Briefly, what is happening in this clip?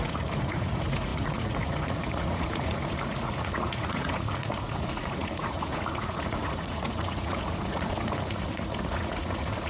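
Kalio curry sauce simmering in a wok, with a steady hiss and a scatter of small bubbling pops.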